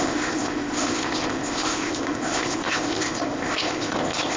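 Hand kneading soft, oiled rice-flour dough in a stainless steel bowl: faint squishing with scattered light taps of fingers against the steel, over a steady low hum.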